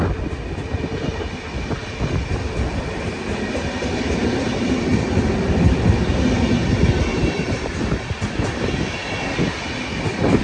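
PKP Intercity passenger coaches rolling past at close range, their wheels clattering steadily over the rail joints.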